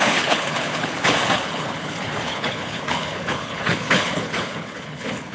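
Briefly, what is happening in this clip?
A John Deere tractor's diesel engine running as it tows an empty forage wagon across corn stubble, with the wagon's steel body rattling and clattering over the rough ground.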